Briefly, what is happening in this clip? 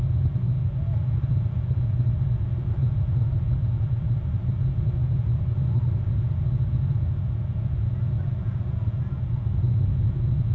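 Steady low rumble with no distinct events, typical of wind or distant background noise on an outdoor camera microphone.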